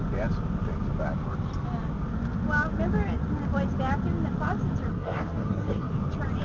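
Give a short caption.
Steady low road and engine rumble inside a moving Ford Freestyle's cabin at highway speed, with people talking quietly and indistinctly over it.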